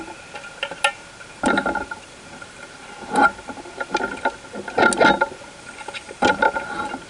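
Underwater clicks and short knocking rattles from diving gear, heard through the camera housing. They come scattered and irregular, with a louder pair of knocks about halfway through, over a faint steady high tone.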